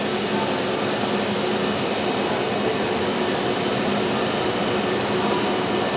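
Steady drone of workshop machinery running: an even hum and rush with a few faint steady tones in it.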